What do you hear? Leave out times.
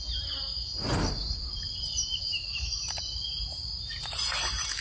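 Insects buzzing steadily at one high pitch in the forest, with scattered short bird-like chirps. A few sharp clicks or knocks break in.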